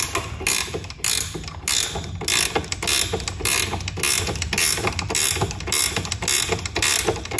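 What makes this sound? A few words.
ratchet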